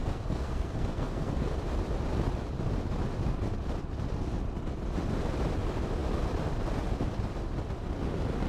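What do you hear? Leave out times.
Steady wind rush over the microphone of a Royal Enfield Himalayan motorcycle at riding speed, with a low rumble from the bike underneath.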